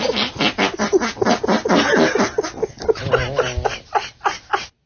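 Dog vocalizing in a rapid string of short pitched calls, several a second, that breaks off shortly before the end.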